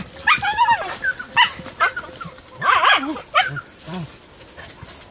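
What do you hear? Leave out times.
Hunting dogs yelping and barking.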